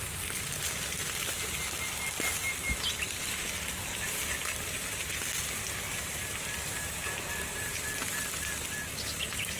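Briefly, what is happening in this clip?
Fish sizzling on hot clay tiles over a wood fire, a steady hiss with scattered pops and crackles.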